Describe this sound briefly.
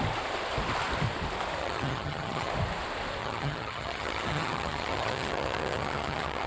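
Whitewater of a small river rapid rushing and splashing around an open canoe, with wind buffeting the microphone.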